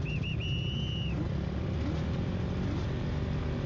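Several racing quad bike engines idling on the start grid, with small throttle blips about once a second. Near the start a high chirping tone sounds over them: two short chirps, then a longer held note.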